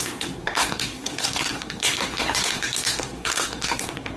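Plastic wrapper of a white Snickers bar crinkling as it is peeled open and handled, a quick irregular run of crackles that is densest in the middle.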